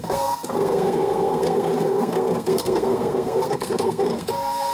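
Brother ScanNCut cutting machine drawing with a ballpoint pen: its motors whir steadily as the pen carriage and mat move, with a few small clicks. The sound turns to a steadier whine near the end, then stops suddenly just after.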